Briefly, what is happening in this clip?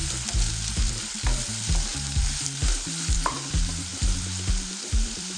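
Finely chopped onion sizzling in hot oil and butter in a non-stick kadai while a wooden spatula stirs it: the onion is frying toward light brown.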